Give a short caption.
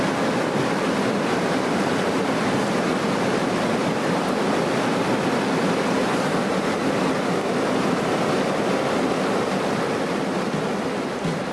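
Steady rush of the Kupa river's water flowing fast over rocks.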